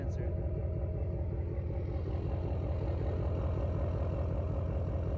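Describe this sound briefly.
Duramax 6.6 L turbo-diesel V8 idling steadily through an emissions-deleted 5-inch exhaust, growing louder as the tailpipe gets close.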